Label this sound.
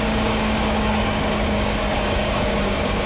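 motorcycle engine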